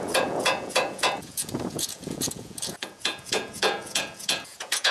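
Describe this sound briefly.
A hand ratchet clicking in quick strokes as bolts on a truck's front suspension are worked loose.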